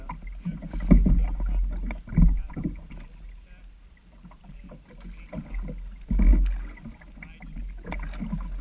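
Paddle strokes and water sloshing against a Sun Dolphin Aruba 10 plastic kayak, picked up by a camera mounted on the bow. A steady low rumble swells into a few heavier low thumps, the strongest about six seconds in.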